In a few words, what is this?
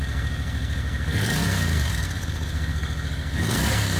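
motorcycle engine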